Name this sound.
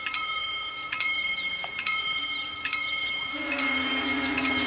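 level crossing bell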